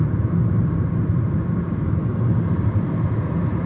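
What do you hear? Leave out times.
Wind rushing over a phone microphone outdoors.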